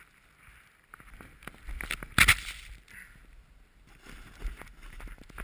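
Snowboard sliding and carving through powder snow, with two louder scraping surges as the board turns, about two and a half seconds in and near the end.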